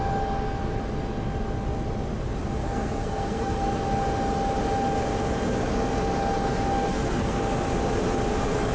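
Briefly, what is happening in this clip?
Airbus A220's auxiliary power unit running, supplying air to the cabin: a steady whine over a constant rush of air.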